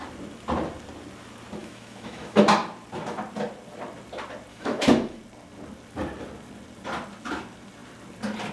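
Quinoa risotto with shrimp cooking in a stainless steel pan with a low sizzle. Over it come a handful of irregular kitchen knocks and clatters, the two loudest a little under a third of the way in and just past halfway.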